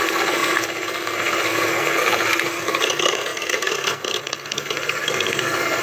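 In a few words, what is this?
hand mixer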